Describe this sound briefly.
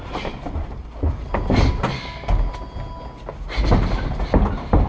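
Muay Thai sparring: irregular thuds, slaps and knocks of gloved punches and kicks landing, mixed with footwork on the ring canvas.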